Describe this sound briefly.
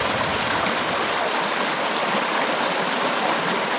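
Shallow stream running over stones.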